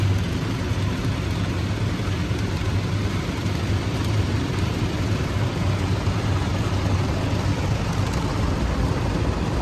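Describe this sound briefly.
Automatic car wash's rotating brushes and water spray working over the car, heard from inside the closed cabin.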